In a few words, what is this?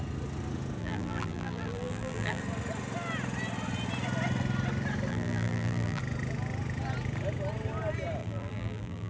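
voices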